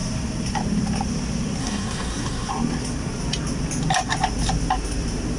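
Small plastic clicks and taps from a refrigerator inverter board's wire-harness connectors being handled, with a quick cluster of sharper clicks a little past three and a half seconds in, over a steady low hum.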